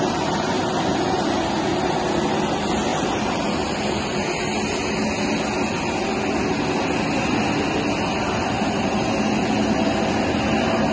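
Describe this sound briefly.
Handheld electric polishing machine running steadily: a continuous motor hum over a broad rushing noise.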